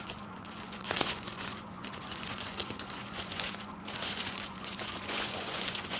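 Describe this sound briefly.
Clear plastic clothing packaging crinkling in irregular bursts as the packed suits are picked up and moved.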